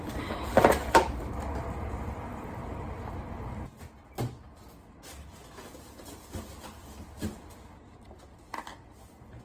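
Crinkling and crackling of an instant noodle bowl's plastic lid and packets being opened, over a low steady hum that stops about three and a half seconds in. After that come a few scattered knocks and clatter of a kitchen cabinet door and containers being handled.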